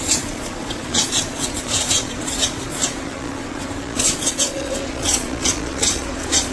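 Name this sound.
potato peeling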